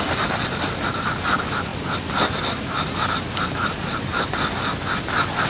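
Pencil scratching on paper in short, quick sketching strokes, about three a second, faint.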